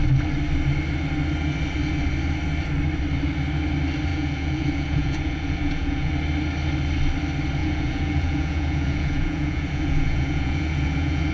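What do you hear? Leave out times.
Takeuchi TB175 excavator's diesel engine and hydraulics running steadily under load, heard from inside the cab, with a few short clunks as the tiltrotator bucket works the topsoil.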